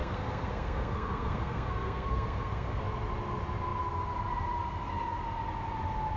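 Running sound inside a Kyoto Municipal Subway Tozai Line 50 series train with a Mitsubishi GTO VVVF inverter: a steady rumble of wheels and running gear in the tunnel, with the motor whine falling slowly in pitch as the train slows.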